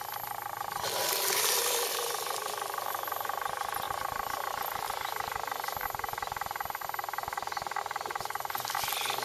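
Electric motor and gearbox of an RC scale crawler truck whining steadily as it crawls over tree roots. A short burst of rustling hiss comes about a second in and again near the end.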